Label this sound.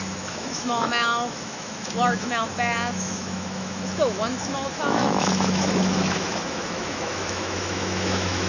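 river water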